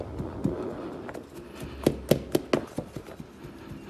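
A mat press tamping beetle substrate down in a plastic breeding case to even it out: a run of short taps and knocks, with a quick cluster of four or so about two seconds in.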